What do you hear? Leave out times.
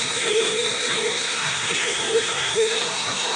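Dremel rotary tool with a small sanding drum whining at high speed while carving a pattern into G10 knife-handle scales.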